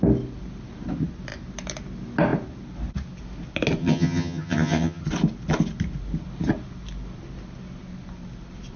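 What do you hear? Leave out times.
A metal teaspoon clinking and tapping against a small glass spice jar as ground spices are spooned in: irregular light clinks and knocks.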